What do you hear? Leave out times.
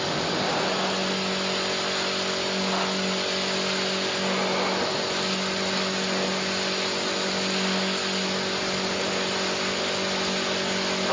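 A motor running steadily under a loud, even hiss.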